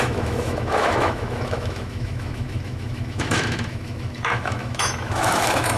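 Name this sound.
motor hum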